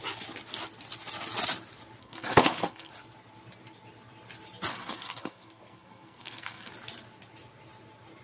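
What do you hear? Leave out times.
Rustling and crinkling of a cardboard filter box and the plastic wrap around a spare vacuum cleaner filter as it is handled, in several bursts.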